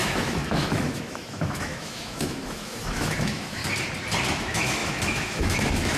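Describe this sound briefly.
Boxing sparring: gloved punches thudding and smacking, with the shuffle of feet on the ring canvas.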